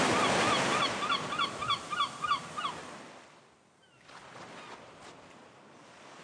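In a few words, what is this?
ocean waves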